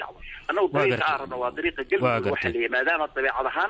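Speech only: a voice reading news in Somali, with the band-limited sound of a radio broadcast.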